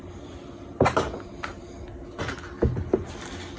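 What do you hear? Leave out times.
A hardcover book and its cardboard slipcase being handled on a wooden table.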